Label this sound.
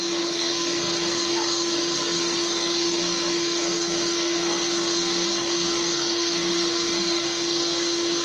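vacuum cleaner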